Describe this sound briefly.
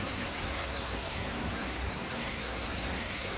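Heavy rain falling steadily on a wet concrete path and grass: a continuous hiss dotted with many individual drop splashes.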